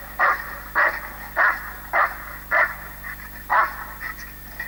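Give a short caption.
A dog barking in a steady series.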